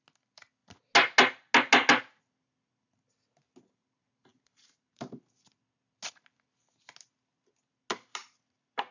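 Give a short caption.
Trading cards and pack wrappers being handled on a table: scattered sharp taps and short tearing and crinkling rustles.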